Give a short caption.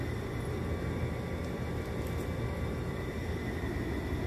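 Steady whir of a cooling fan running in a small room, with a few faint clicks of food being handled.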